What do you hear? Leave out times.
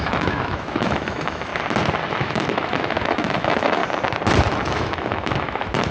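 Fireworks display: a rapid, irregular string of shell bursts and bangs over a constant rumble and crackle.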